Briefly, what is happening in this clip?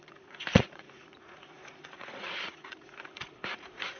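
Ski boots and skis scuffing and crunching in snow while a skier works a boot into a ski binding.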